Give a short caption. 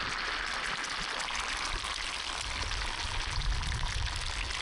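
Eggs poured onto a hot skillet over a wood fire.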